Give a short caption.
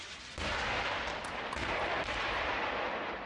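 Artillery shelling.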